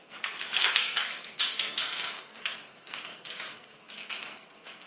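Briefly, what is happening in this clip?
Hard plastic parts of a Transformers Megatron action figure clicking and rattling as it is handled and a loose piece is snapped back on, with several sharper snaps among the lighter clicks.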